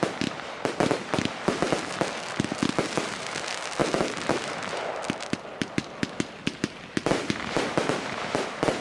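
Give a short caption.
Aerial fireworks firing and bursting in rapid succession: a dense, unbroken barrage of launches, bangs and crackle.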